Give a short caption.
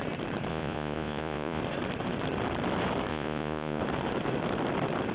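Loud, steady rush of wind over the microphone of a camera held out from a tandem paraglider in flight, rising and falling slightly.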